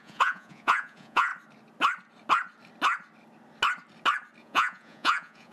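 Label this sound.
dog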